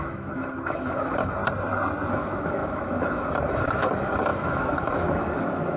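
Dry marsh reeds scraping and rustling along a kayak's plastic hull and paddle as the boat pushes through them, with sharp clicks and snaps: two about one and a half seconds in, then a quick run of them about four to five seconds in.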